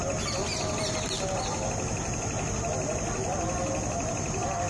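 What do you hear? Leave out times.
Outdoor ambience.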